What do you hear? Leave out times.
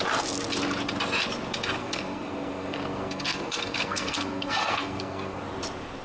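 Scattered metallic clinks, knocks and scrapes of a bag awning and its mounting bolts being handled and lined up against the brackets on a van, over a faint steady hum.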